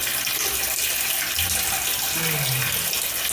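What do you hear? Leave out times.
Tap running into a restroom sink.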